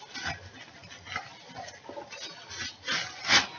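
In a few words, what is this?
mug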